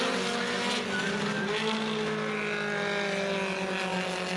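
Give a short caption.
A pack of four-cylinder dirt-track stock cars racing around the oval, several engines running together.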